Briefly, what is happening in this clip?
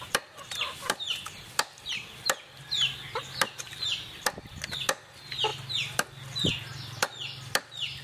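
A meat cleaver chopping cow tripe and meat on a thick wooden chopping block.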